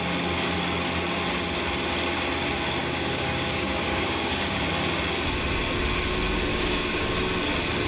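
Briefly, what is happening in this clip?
Mini excavator's engine and hydraulics running under load as a hydraulic screw-type stump-grinding attachment bores into tree stumps, chewing the wood into chips.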